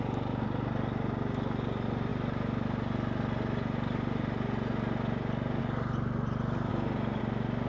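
Craftsman LT4000 riding lawn tractor's engine running steadily at throttle while towing a trailer, its pitch holding even throughout.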